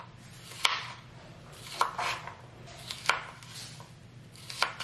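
Kitchen knife slicing a cucumber on a plastic cutting board. There are four sharp knocks of the blade on the board about a second apart, with quieter cuts in between.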